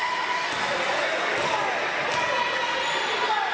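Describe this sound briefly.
A basketball being dribbled and sneakers squeaking on a hardwood gym floor, with voices of players and spectators echoing through the hall.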